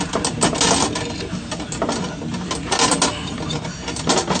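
Metal clicking from a hand-turned double-flaring tool being tightened down on nickel-copper tubing, in about four short runs of clicks as the handle is worked, pressing the tube end into a bulbous first-stage flare.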